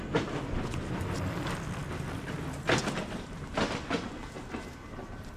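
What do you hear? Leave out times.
A vehicle passing with a low rumble and a few sharp knocks.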